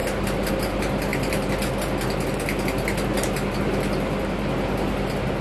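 Steady hum of a running machine, with a faint fast ticking at about five a second that fades out about halfway through.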